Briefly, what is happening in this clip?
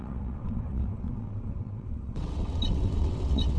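Low, steady rumble of a car's engine and tyres heard from inside the cabin.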